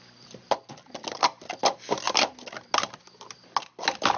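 Plastic sport-stacking cups being stacked up into three pyramids and back down at speed in a 3-6-3 sequence: a quick run of plastic clacks and rattles, starting under a second in and stopping about four seconds in.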